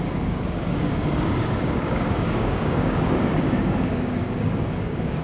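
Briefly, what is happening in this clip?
Steady low rumbling background noise at an even level, with no distinct knocks or strikes.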